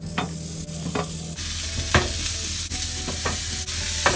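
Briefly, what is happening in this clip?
Raw sweet potato slices sizzling as they are laid one by one into a hot Saladmaster stainless-steel skillet, with a short knock as each slice goes down.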